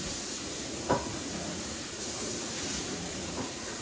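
Food sizzling steadily in a hot frying pan on the stove, with a light click about a second in.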